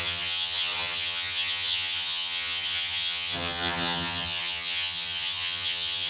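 A colony of weaver birds chattering: many short, high chirps overlapping in a continuous chorus.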